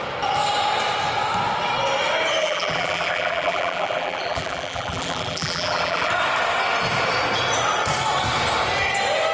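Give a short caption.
Indoor volleyball rallies: the ball being struck and bouncing on a hardwood gym floor, with players' shouted calls and the echo of a large hall.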